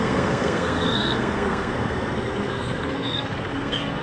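Steady outdoor background hiss, with a few short high-pitched peeps about a second in and again near the end.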